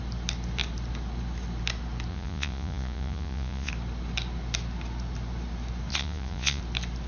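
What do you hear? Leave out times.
A cat biting and chewing on a wooden drum stick: irregular sharp clicks of teeth on wood, over a steady low hum.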